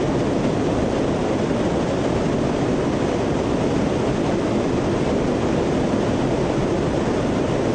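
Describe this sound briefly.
Steady in-flight noise of a C-130 Hercules's four turboprop engines, heard from inside the aircraft: an even rush with no clear pitch that does not change.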